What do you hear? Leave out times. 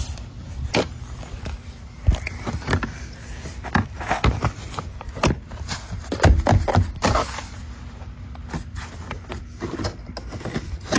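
Plastic interior trim panels being pressed and snapped into place around a car's door opening: irregular clicks, taps and knocks.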